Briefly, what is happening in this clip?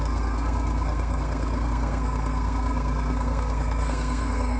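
A short hiss of air from an airbrush.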